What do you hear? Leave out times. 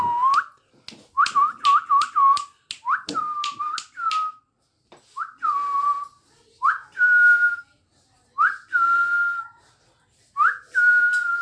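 Indian ringneck parakeet whistling: fast runs of short, clear notes that each sweep up and level off.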